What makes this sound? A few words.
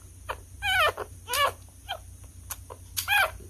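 puppy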